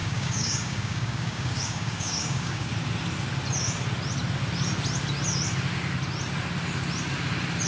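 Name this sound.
bird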